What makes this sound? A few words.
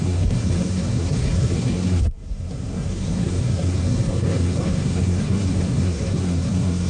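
jet engine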